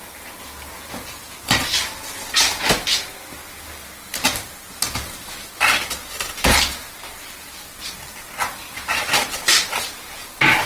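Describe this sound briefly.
Dog chewing and tearing cardboard: irregular sharp crunches and rips, about a dozen short bursts with quiet gaps between them.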